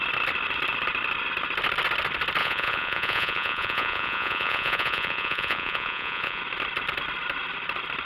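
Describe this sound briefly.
Motorcycle engine running steadily as the bike rides along a gravel road.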